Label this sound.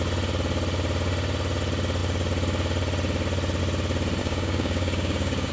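motorcycle engine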